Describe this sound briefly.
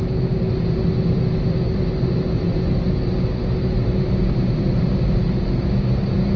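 Airbus A320 engines and cabin air heard from inside the cabin while taxiing: a steady low rumble with a faint steady whine over it. There is no spool-up.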